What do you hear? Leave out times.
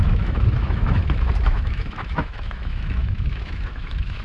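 Mountain bike riding fast down a dirt singletrack: wind rumbles on the microphone over the tyres rolling on dirt and roots, with frequent sharp clicks and rattles from the bike over the bumps.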